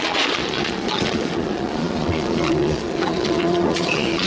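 Fish being put on ice in a boat's fish box: a rattle of ice and fish at the start, then scattered knocks and clatter of handling.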